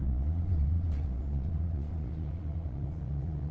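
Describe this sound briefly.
Shuttle bus engine and running gear heard from inside the cabin.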